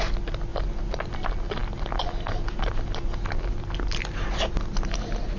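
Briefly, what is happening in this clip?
Close-miked eating: soft layered dessert cakes bitten and chewed, with many small sharp, irregular clicks and smacks from the mouth. A faint steady hum runs underneath.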